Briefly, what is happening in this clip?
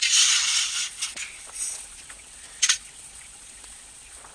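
Gritty scraping and rustling as a wooden stick pushes hot ashes and stones off a dough-sealed pot buried in a ground fire.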